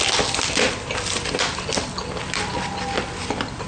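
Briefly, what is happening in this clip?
Close-up eating sounds: wet chewing and biting of chicken feet coated in spicy chili sauce, with scattered sharp crunchy crackles and mouth smacks.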